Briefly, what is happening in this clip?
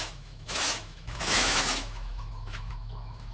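Straw broom sweeping across a concrete floor.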